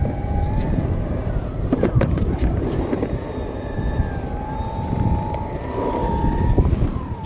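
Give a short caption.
Single-motor DIY electric skateboard, a 6374 brushless motor driven by a VESC 6, whining as it rides; the whine rises and falls in pitch as the board speeds up and slows. Under it runs the rumble of the wheels rolling on concrete, with a few sharp knocks.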